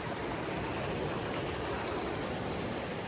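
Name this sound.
water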